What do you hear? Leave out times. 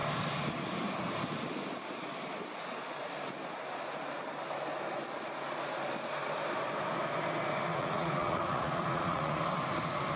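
Jet airliner engines running, a loud steady noise with a whine that swells and eases.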